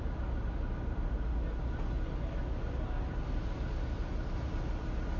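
Ferry engines running with a steady low rumble.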